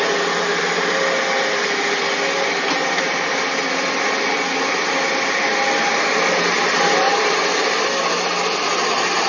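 Hydraulic excavator's diesel engine running steadily under digging load, with a steady hiss and a faint whine.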